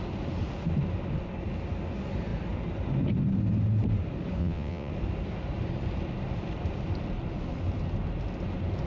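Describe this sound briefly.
Low steady rumble of a car's engine and tyres heard inside the cabin as it creeps forward.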